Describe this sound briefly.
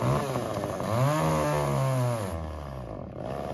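Echo CS-345 two-stroke chainsaw cutting into a wooden stump, its engine speed rising and sagging over and over as the chain is eased into the wood, with steadier stretches in between. It bogs down under load, which the owner puts down to the carburetor's high-speed mixture being set slightly too lean.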